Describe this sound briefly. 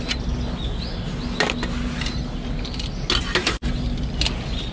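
Scattered light clicks and taps of a knife on a wooden cutting board and of metal camp pans being handled, over a steady low outdoor background.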